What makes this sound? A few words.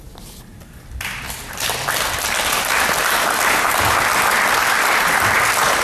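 audience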